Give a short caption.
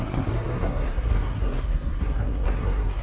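Wind buffeting the camera microphone as a mountain bike is ridden fast over a dirt track, with knocks and rattles from the bike on rough ground.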